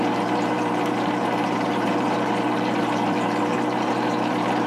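Aquarium filter pump running: a steady electric hum with a faint, even wash of moving water.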